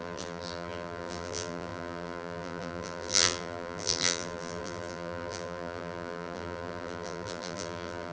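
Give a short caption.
Paring knife peeling dry onion skins by hand: short, scattered crackles and scrapes as the papery skin is cut and pulled off.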